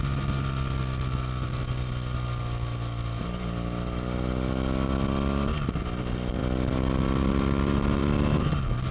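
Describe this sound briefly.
BMW F800GT's 798 cc parallel-twin engine through an AC Schnitzer Stealth aftermarket silencer, heard onboard while riding.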